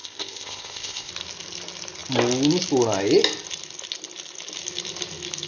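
Hot oil sizzling with fine crackles in a pan of fried ginger, garlic and curry leaves as spoonfuls of wet ground dried-red-chilli and turmeric paste go in.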